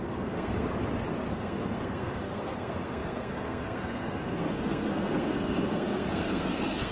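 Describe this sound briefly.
A 1/10-scale RC crawler's electric motor and gears whine as it crawls over rock.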